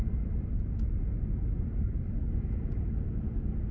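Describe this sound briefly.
Steady low rumble of an E7 series Shinkansen running at speed, heard inside the passenger cabin: wheel, track and air noise with a faint high whine over it.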